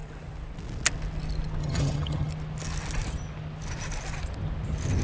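Fishing gear being worked: small mechanical clicks, scrapes and rattles, with one sharp click about a second in, over a steady low hum.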